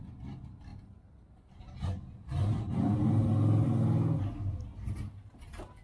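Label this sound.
truck engine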